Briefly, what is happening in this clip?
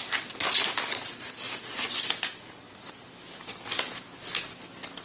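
Paper pages of a handmade junk journal being turned by hand: irregular rustling and crinkling with short flicks and soft snaps as pages and inserts flap over.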